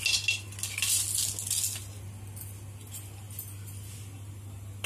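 Whole spices tipped from a steel plate into a hot kadai of ghee: a couple of sharp metal clinks about half a second in, then a brief hiss as the spices land in the hot fat, and one more clink near the end.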